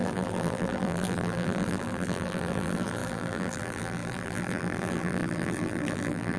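Truck engine running steadily at low speed; about five seconds in, its note starts to sink slowly.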